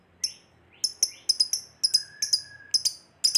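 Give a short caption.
Lovebird's long, rapid chattering trill (ngekek panjang).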